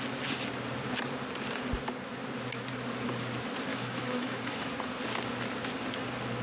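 Honey bees humming around an open hive, a steady low buzz, with a couple of sharp clicks about one and two and a half seconds in.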